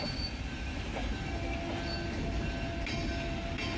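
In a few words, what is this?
freight train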